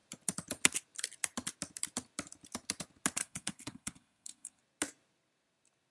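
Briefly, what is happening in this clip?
Fast typing on a computer keyboard.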